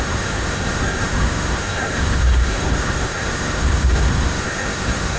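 Steady hiss of room tone and recording noise, with a few faint low rumbles.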